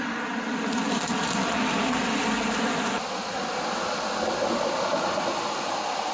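A low rumbling noise gives way, about three seconds in, to the steady rushing of a waterfall pouring into a gorge below.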